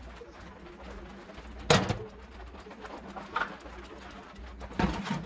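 Metal clanks from a toaster oven being opened and a metal baking pan being handled: one loud sharp clank about two seconds in, a lighter one a little later, and more near the end, over a low steady hum.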